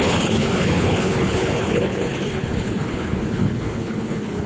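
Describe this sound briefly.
A motor vehicle's engine running steadily as a low rumble.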